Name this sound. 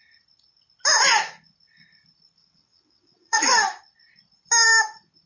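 rubber chicken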